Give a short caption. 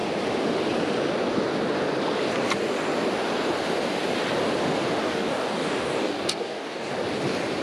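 Ocean surf breaking on a sandy beach: a steady wash of waves that swells louder and eases several times as the breakers come in.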